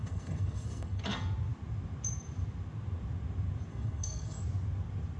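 Metal hand tools clinking, with two short high ringing clinks about two and four seconds in and a softer click before them, over a steady low hum.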